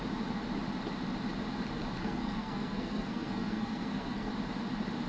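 Steady road and engine noise of a moving car, heard from inside its cabin: an even low rumble with no sudden events.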